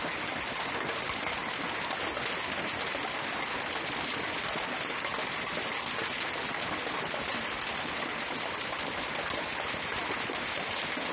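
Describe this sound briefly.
Hail mixed with heavy rain pelting down: a dense, steady clatter of many small impacts over a loud hiss.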